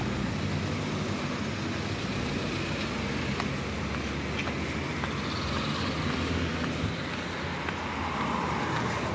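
Road traffic: cars driving past on a city street, a steady rush of tyres and engines.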